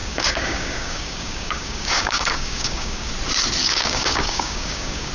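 Thin pages of a Hobonichi Weeks planner rustling and flicking as they are turned by hand, a few short soft rustles.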